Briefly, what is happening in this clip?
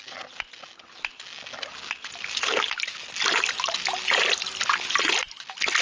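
Katadyn ceramic hand-pump water filter being pumped.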